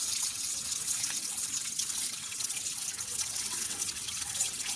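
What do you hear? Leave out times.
Water spraying from a garden hose through a wire cage and splashing onto the wet floor.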